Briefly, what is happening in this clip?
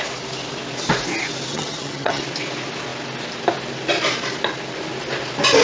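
A metal spoon stirring and scraping barley rice mixed with young radish kimchi in a stainless steel bowl, with irregular clinks of spoon on bowl.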